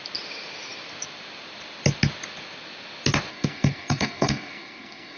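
Keystrokes on a computer keyboard. A few scattered taps are followed by a short run of typing about one and a half seconds in, a faster run of about eight keystrokes around three and a half seconds in, and a last pair of taps near the end.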